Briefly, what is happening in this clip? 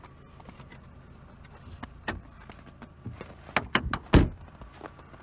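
Car door and handling noises: several sharp knocks and thumps.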